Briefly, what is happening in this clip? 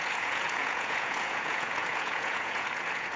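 Audience applauding: a burst of clapping that starts suddenly, holds steady.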